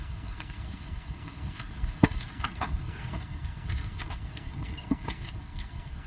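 Wood fire burning under a pot, with scattered irregular crackles and pops over a low steady rumble.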